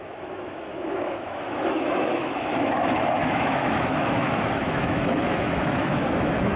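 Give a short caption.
Jet engines of a four-ship military jet formation flying past overhead.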